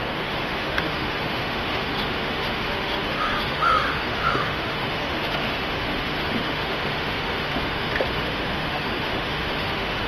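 Steady outdoor background hiss with a few faint, short bird calls about three and a half seconds in.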